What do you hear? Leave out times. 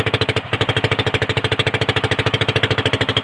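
Small boat engine running steadily with a rapid, even pulse.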